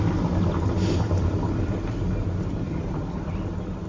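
Steady low rushing of a stone fountain's running water, with no single event standing out.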